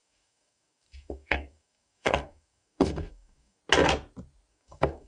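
Small hard plastic TV parts set down one after another on a paper-towel-covered wooden workbench: six knocks at irregular spacing, roughly a second apart, each with a short ring.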